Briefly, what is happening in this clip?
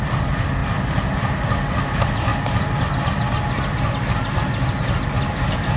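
Diesel-electric locomotives' engines rumbling as two trains roll slowly into a station, getting a little louder as they come closer.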